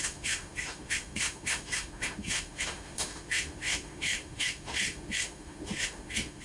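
Kitchen knife scraping the skin off a young potato in short, faint strokes, about three a second. The skin comes off poorly on this potato.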